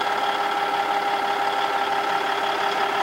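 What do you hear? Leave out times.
Caterpillar D8N bulldozer's diesel engine running steadily at idle, holding one even pitch with no revving.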